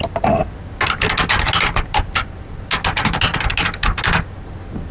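Typing on a computer keyboard: two quick runs of keystrokes, each about a second and a half long, with a short pause between them.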